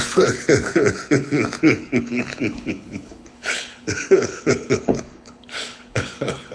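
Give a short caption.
A man laughing hard in a long run of quick 'ha' bursts, each falling in pitch.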